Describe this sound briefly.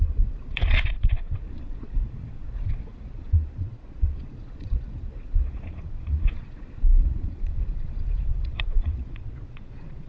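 Muffled underwater sound picked up through a GoPro's waterproof housing while snorkeling: a steady low rumble of moving water.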